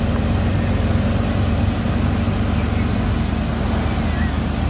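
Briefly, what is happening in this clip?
A motor vehicle's engine idling steadily, a low even hum.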